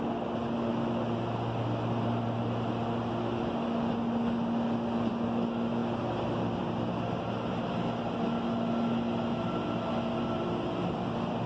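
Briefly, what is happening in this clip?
CPTM electric commuter train at the platform: a steady rushing noise with a low electrical hum that fades in and out.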